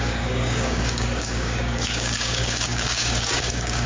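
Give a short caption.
Plastic wrapper of a Panini NBA Hoops trading-card pack crinkling and crackling in irregular bursts as it is handled close to the microphone, along with cards being shuffled, over a steady low hum.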